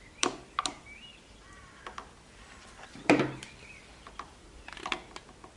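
A silicone spatula and a glass measuring jug being handled on a wooden table: a few sharp clicks against the glass, then a heavier knock about three seconds in, followed by several lighter plastic clicks as an infrared thermometer is picked up and handled.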